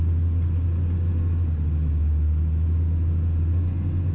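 Tractor engine running steadily, heard from inside the cab as a loud, even low drone.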